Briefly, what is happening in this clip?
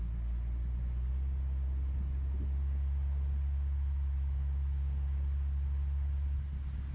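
Steady low rumble of a vehicle in motion.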